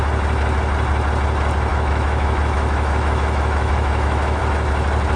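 Diesel semi-truck engine idling steadily with a low, even rumble.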